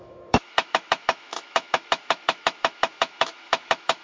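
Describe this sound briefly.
Hand hammer striking a red-hot mild steel bar on a steel anvil, forging tong jaws.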